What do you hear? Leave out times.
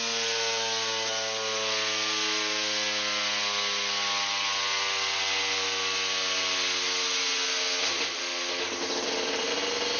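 KTM 380 SX two-stroke single-cylinder engine, fitted with an FMF Gnarly pipe and Powercore 2 silencer, making a full-throttle dyno pull.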